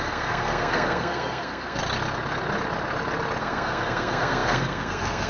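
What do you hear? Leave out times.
Ursus C-360 tractor's four-cylinder diesel engine running steadily as the tractor moves slowly with a hitched potato harvester.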